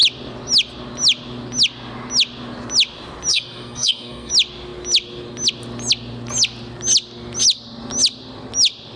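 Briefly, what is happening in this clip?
A hatching chicken chick peeping from inside its pipped egg.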